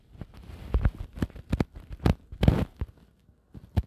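A string of irregular soft taps and knocks as a phone is handled and its touchscreen tapped, picked up close by the phone's own microphone.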